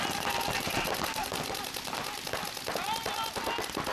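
Rapid, continuous fire from compressed-air paintball markers: a dense run of sharp pops with no break, shouted voices over it.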